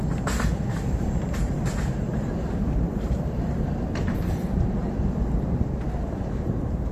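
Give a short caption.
Outdoor street ambience: a steady low rumble like traffic.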